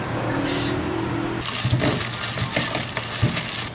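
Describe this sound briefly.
Seasoned raw beef squelching as a plastic-gloved hand kneads it in a plastic bowl, with irregular wet squishes and crinkles.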